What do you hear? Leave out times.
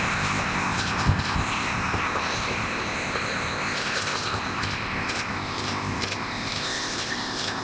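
Steady loud rushing of wind across an outdoor camera microphone, with no clear pitch or rhythm.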